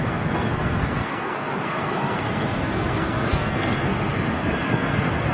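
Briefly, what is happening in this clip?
Steady outdoor city noise on a high rooftop.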